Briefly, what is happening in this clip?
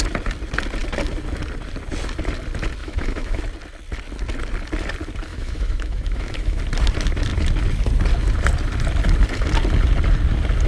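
Trek Remedy 9.7 full-suspension mountain bike riding down a rocky trail: the tyres crunch and rattle over stones and gravel under a dense run of small clicks and knocks from the bike. A low rumble sits underneath throughout.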